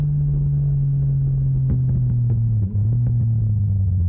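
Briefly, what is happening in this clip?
Yamaha Tracer 900 GT's 847 cc inline-three engine through an Akrapovic exhaust, running on a Woolich dyno tune.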